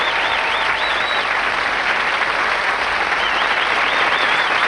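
Studio audience applauding. A warbling high whistle rises above the clapping near the start and again in the second half.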